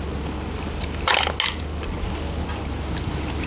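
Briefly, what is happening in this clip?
Close-miked eating sounds.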